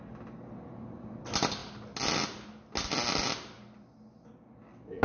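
Welder laying three short tack welds on thin truck-door sheet steel, each a crackling arc burst of about half a second, with a short, sharper burst just before the end.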